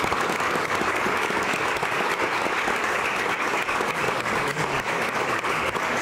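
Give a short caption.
A large audience applauding loudly and steadily, starting suddenly and holding without a break.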